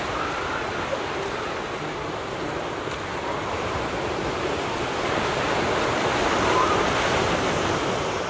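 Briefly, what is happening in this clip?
Ocean water washing against a rocky shore, swelling and easing in slow surges, with a few brief faint calls over it.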